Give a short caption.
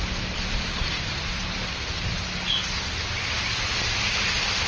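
Baby monkey lapping and slurping milk from a plastic bowl, soft wet sounds over a steady outdoor hiss.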